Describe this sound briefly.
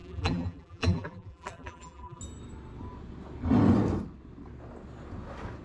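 Metal parts and tools knocking and clanking on a four-cylinder generator engine being torn down.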